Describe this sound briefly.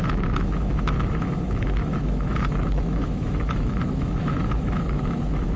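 Wind rushing over the microphone of an action camera on a bicycle ridden at speed. Under it run a steady hum and scattered clicks and rattles.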